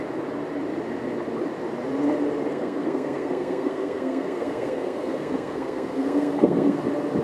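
Segway personal transporter's electric drive whining steadily as it rolls along, its pitch rising and falling slightly as the speed changes. A few short knocks come near the end.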